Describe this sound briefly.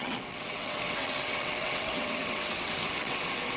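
Steady mechanical running noise from a four-roll plate rolling machine in a workshop.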